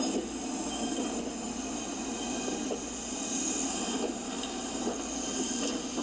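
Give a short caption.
HO-scale North Shore Line Electroliner model train running steadily on its track: a continuous low rolling rumble of motor and wheels, with occasional faint clicks and brief high squeaks.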